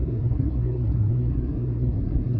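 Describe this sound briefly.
Car engine and road noise heard from inside the cabin, a steady low rumble.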